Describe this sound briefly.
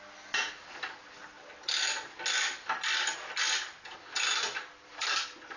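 Socket ratchet wrench clicking in quick bursts of short strokes while bolts on a metal machine frame are undone, with a few knocks and clinks of metal parts being handled in between.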